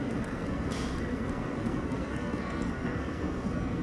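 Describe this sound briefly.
Steady low rumbling noise at a tabletop yakiniku grill with chicken cooking on it.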